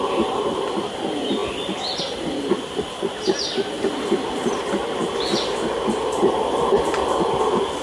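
Red howler monkey grunting aggressively at close range in a rapid, rhythmic string, over the low, steady roar of a howler troop in the background.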